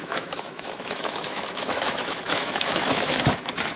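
A sealed clear plastic toy bag crinkling and rustling as it is handled, a dense run of small crackles.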